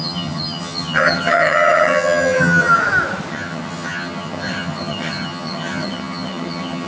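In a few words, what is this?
rooster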